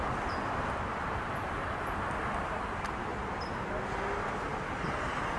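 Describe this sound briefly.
Steady hum of distant city traffic.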